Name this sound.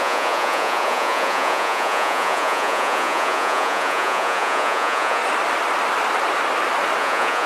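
stream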